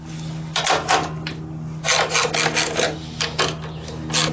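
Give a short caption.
Socket ratchet clicking in several quick runs as it is swung back and forth, loosening the 10 mm carburetor mounting nuts on a Kohler CV15S engine, over a steady low hum.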